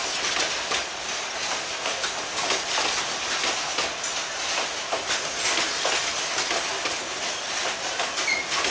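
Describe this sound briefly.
Loaded freight boxcars rolling steadily past at close range, their wheels clattering over the rail joints in a continuous run of clicks.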